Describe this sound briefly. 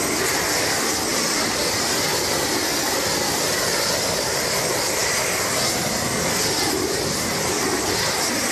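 Handheld LPG gas torch burning steadily, fed from a gas cylinder and played over the skin of whole pigs on spits: a continuous, even rushing hiss.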